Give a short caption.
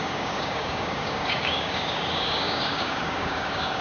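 Small birds singing faintly over a steady outdoor background hiss.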